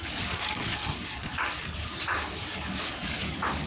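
Handling noise from repotting a monstera: a few short rustles and scrapes as its large leaves and roots are pushed about in the pot and brush close to the microphone.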